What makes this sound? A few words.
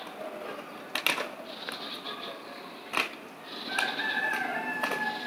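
rooster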